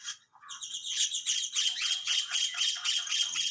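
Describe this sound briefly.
A mixed aviary flock of parakeets, lovebirds, Java sparrows and mynas calling all at once: a dense chorus of chirps, squawks and squeals.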